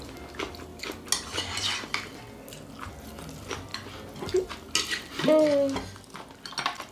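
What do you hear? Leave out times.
Chopsticks and spoons clicking and scraping against ceramic plates and bowls while people eat at a table, in irregular short clinks.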